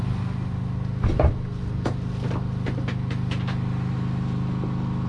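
A steady low mechanical hum with a few light clicks and taps over it.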